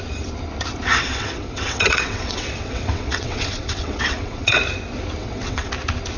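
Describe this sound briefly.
A metal fork clinks and scrapes against a glass bowl as chicken cutlets are turned and pressed into breadcrumbs. The clinks come at irregular intervals, a few of them sharper.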